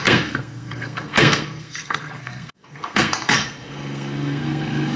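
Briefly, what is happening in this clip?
Sharp hard-plastic knocks and clacks as a pedestal fan's plastic blade is worked off its motor shaft and lifted out past the wire grille, five or so separate knocks.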